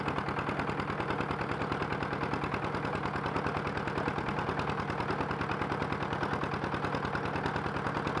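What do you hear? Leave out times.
Small boat's engine running steadily at an even pace.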